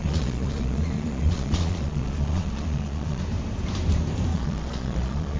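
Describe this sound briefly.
Cabin of a 2018 Blue Bird Vision school bus under way.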